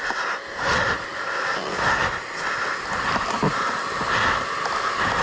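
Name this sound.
breathing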